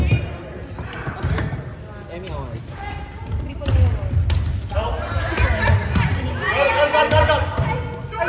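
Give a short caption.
Indoor volleyball rally sounds in a gymnasium: repeated sharp smacks of the ball off hands and floor, mixed with players' shouts and calls, echoing in the large hall.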